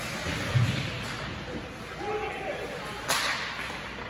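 Sharp crack of a hockey puck being struck about three seconds in, over the rink's steady noise of skates and voices. A dull thump comes just under a second in.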